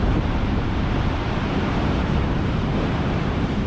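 Strong wind buffeting the microphone over the steady noise of heavy surf breaking below the cliffs.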